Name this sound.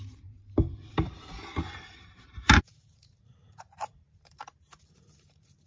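vegetable peeler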